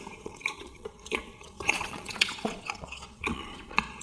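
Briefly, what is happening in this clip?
Two people eating: chewing, with chopsticks and spoons clicking against ceramic bowls.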